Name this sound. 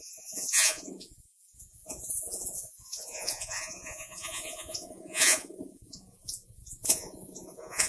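cookware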